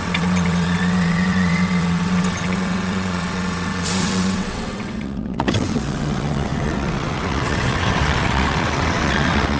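Diesel engine idling steadily, with a short hiss of air about four seconds in. After an abrupt cut a little past five seconds, a louder, rougher heavy diesel engine runs.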